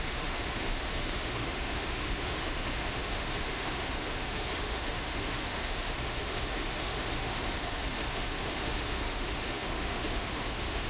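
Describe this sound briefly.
Steady rushing noise of water and wind aboard a moving boat.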